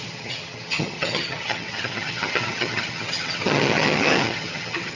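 A metal wire whisk beating liquid batter in a bowl, with a few scattered clicks and then a quick run of scraping, clattering strokes against the bowl about four seconds in. A steady low hum sits underneath.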